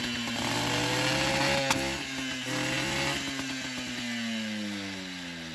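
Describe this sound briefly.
Small motorcycle engine running and being revved.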